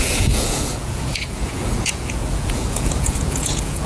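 Handling noise as the putter is lifted, then a run of light clicks and ticks as a counterweight is fitted into the butt end of the putter grip.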